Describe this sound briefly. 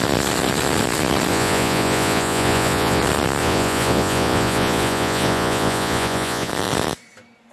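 MIG/MAG welding arc in dip (short-circuit) transfer, 0.8 mm wire at about 22 volts and 140 amps, laying the root run of a vertical-up T-joint.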